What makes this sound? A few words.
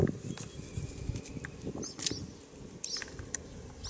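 rustling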